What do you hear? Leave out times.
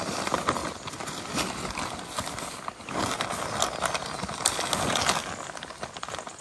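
Nylon canvas of a rolled-up, deflated inflatable swag rustling and crinkling as straps are wrapped around it, with irregular small clicks and knocks from the strap hardware and handling.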